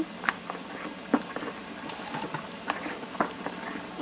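A spatula folding beaten egg whites and yolks in a ceramic bowl: irregular soft clicks and scrapes against the bowl.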